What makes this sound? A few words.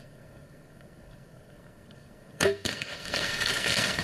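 bow shot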